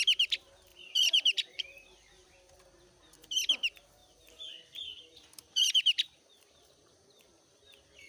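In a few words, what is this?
white-eye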